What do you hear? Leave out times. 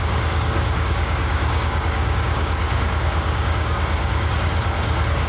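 Cab sound of a T44 diesel-electric locomotive hauling a freight train: the EMD twelve-cylinder two-stroke diesel throbs steadily under the noise of wheels on rail.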